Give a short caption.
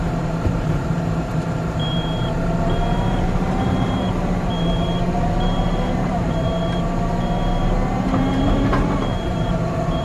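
Tractor engine running steadily.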